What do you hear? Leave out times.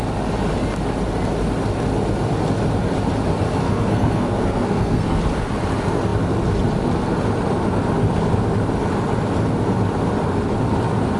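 Steady in-cabin road and engine noise of a Honda N-BOX Custom kei car, its 660 cc turbocharged three-cylinder engine cruising at highway speed.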